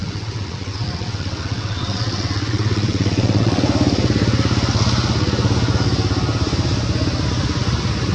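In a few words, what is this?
motor traffic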